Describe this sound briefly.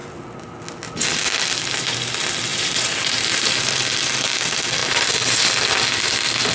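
Small whole fish sizzling on a hot ridged grill pan as they are laid on it one by one.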